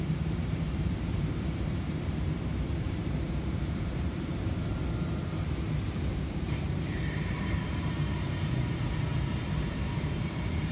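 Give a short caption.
Electric forklift with a bale clamp running, a high electric-motor whine over a steady low rumble.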